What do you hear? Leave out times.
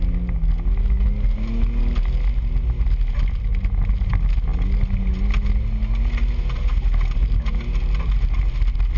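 An off-road 4x4's engine, heard from inside the cab, revving up and falling back again and again as it is driven hard along a rough dirt trail. Under it runs a heavy low rumble from the tyres and body on the rough trail surface.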